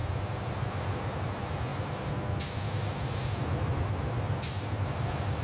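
Three sudden bursts of hissing compressed air, the middle one lasting about a second, over a steady low machinery hum.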